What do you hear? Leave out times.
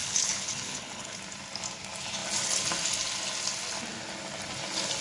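Chana dal and greens pakoras deep-frying in hot oil in a kadhai: a steady sizzle with crackles that starts suddenly as the batter goes into the oil.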